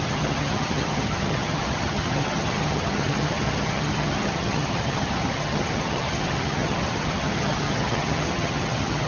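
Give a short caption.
Creek water rushing steadily over a low rocky cascade, an even, unbroken rush.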